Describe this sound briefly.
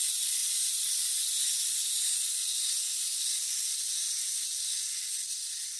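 Wind-up toy.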